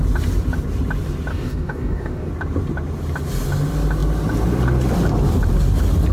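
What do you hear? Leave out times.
Car engine and road noise heard from inside the cabin while driving: a steady low rumble, with a regular light ticking through the first two-thirds.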